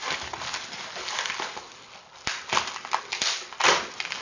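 Plastic bubble-wrap packaging crinkling and crackling as it is handled and turned over, louder in the second half.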